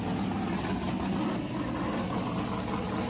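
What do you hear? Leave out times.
Late-1960s Ford Mustang fastback drag car's engine idling steadily, a low, even engine note with no revving.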